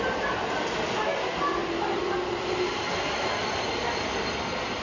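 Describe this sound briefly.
Keikyu 1000 series stainless-steel electric train pulling out of a station. Its traction motors and inverter whine with tones that bend upward as it accelerates, over a steady rumble of wheels on rail.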